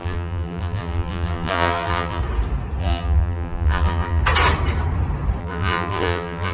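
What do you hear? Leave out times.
A wire birdcage and its hanging wooden-bead swing knocking and rattling as an agitated rosy-faced lovebird flaps and lunges about. The sound is a string of separate clicks and clatters.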